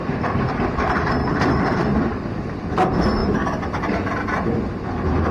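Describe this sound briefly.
Sumitomo hydraulic excavator's diesel engine running under load as it works in a fast river, with repeated clanks and knocks as the bucket moves rocks, over the steady rush of the flowing water.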